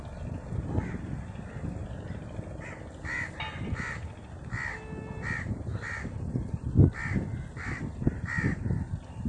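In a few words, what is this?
bird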